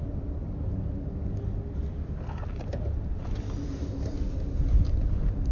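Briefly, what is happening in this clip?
Wind buffeting the microphone in a low, steady rumble, with a faint steady hum underneath and a few light clicks from hands handling the hook and bait.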